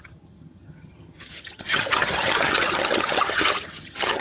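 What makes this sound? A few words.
water splashing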